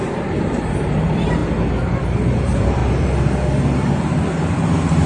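Inside the passenger cabin of a GAZelle Next minibus, its Cummins ISF2.8 four-cylinder turbodiesel runs under way with a steady low hum over road noise, the engine note growing louder as the bus picks up speed.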